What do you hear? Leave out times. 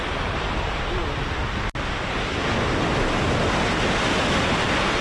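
Rough surf breaking and churning around the jetty pilings, mixed with wind buffeting the microphone.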